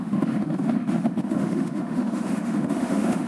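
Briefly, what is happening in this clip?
Steady low rumbling background noise.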